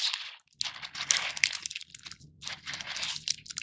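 Plastic wrappers of individually wrapped Baumroll snack cakes crinkling as they are handled, with small foam beads clicking and falling off them; many quick crackles with a brief pause near the start.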